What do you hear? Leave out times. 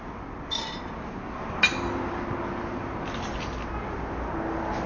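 A few light clinks.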